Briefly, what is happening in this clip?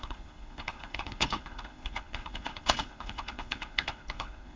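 Keys of an Acorn Electron home computer's keyboard being typed slowly and unevenly.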